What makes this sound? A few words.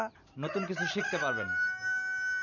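rooster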